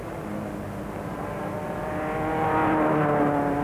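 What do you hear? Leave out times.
1930s Grand Prix racing car engines passing at speed one after another.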